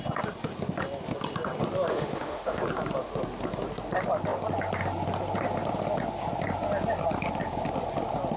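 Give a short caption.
Footballs being juggled and kicked by many players: a stream of irregular soft thumps of ball on foot, under a background of indistinct voices talking.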